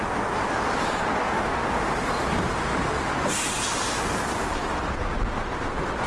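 City street traffic noise: vehicles running past in a steady wash of sound, with a short sharp hiss about three seconds in that lasts about a second.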